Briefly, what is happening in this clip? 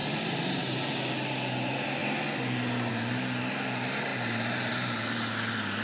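Super modified pulling tractor's twin-turbocharged engine running at full throttle as it drags the weight sled down the track.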